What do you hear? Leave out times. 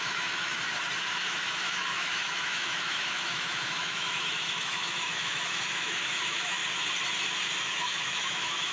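Small petrol engine on a portable rotary well-drilling rig running steadily, driving the drill pipe down through mud.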